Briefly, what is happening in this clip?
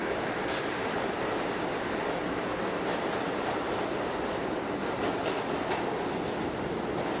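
R32 subway train pulling out of the station and running off down the tunnel: a steady rumble of steel wheels on the rails with scattered clicks over rail joints.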